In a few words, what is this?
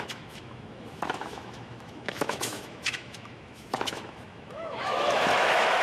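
tennis rally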